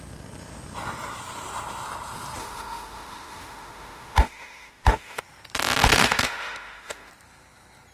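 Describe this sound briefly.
Xplode XP013 F2 firework battery going off.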